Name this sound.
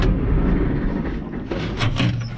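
tractor engine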